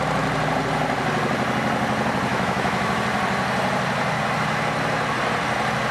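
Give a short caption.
2022 Harley-Davidson Fat Bob 114's Milwaukee-Eight 114 V-twin.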